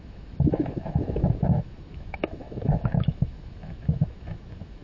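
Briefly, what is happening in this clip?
Muffled, irregular thumps and water sloshing heard through a GoPro Hero 2's underwater housing.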